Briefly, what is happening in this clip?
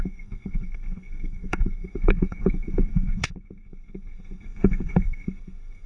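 Mountain bike rolling over a rough dirt singletrack: a continuous low rumble of tyres on the trail, with frequent irregular clicks and rattles from the bike over bumps.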